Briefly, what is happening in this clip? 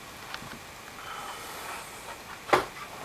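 Handling noise from working inside an open Mac Pro case: a few sharp clicks and knocks.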